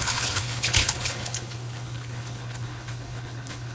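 Cooking water poured from an aluminium pressure cooker into a colander in the sink: splashing and two clanks of the pot in the first second or so, then quieter draining over a steady low hum.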